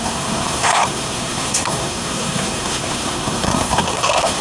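Syrian hamster rustling in paper bedding and gnawing at a cardboard toy: a scratchy rustle about a second in, a sharp click, then a quick run of small clicking bites near the end, all faint.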